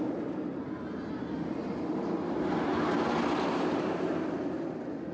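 Bizarro, a Bolliger & Mabillard floorless steel roller coaster, with its train rushing along the track overhead. The loud, steady rumble swells about two and a half seconds in as the train passes closest, then fades near the end.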